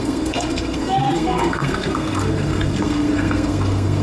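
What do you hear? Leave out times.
Hot drink poured from a ceramic teapot into a ceramic mug.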